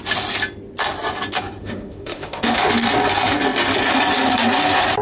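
Parchment paper rustling as it is pressed into a metal loaf pan, then a silicone pastry brush scrubbing briskly over the paper-lined pan for about two and a half seconds, stopping just before the end.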